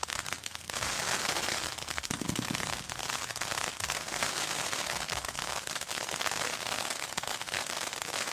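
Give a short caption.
Firework ground fountains burning with a steady spraying hiss and crackle.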